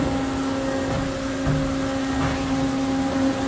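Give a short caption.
Industrial plastics-processing machinery running steadily: a constant hiss of motors and blowers with a steady low hum.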